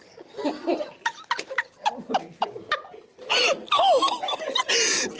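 Several people trying to hold back laughter: muffled giggles and snickers that grow louder about three seconds in.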